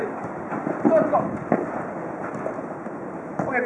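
Futsal players' short shouts across the court, with a few sharp knocks of the ball being kicked and shoes on the turf.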